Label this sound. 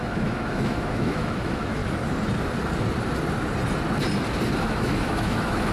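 freight train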